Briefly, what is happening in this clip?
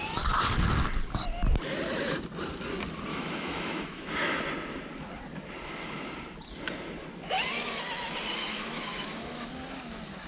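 Electric motors and gearboxes of radio-controlled rock crawlers whining in short throttle bursts as the trucks creep over wet rocks.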